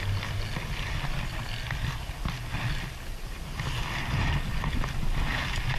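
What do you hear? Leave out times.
A spinning reel being cranked against a hooked fish, giving scattered short clicks, mixed with a rain jacket rustling and knocks and rumble from handling close to the microphone.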